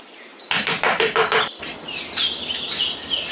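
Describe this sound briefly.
Small hand trowel scraping and patting sand in long runs of quick, rapid strokes, with birds chirping throughout.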